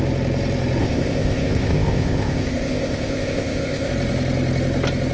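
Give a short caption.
JCB 3DX backhoe loader's diesel engine running steadily while the backhoe digs.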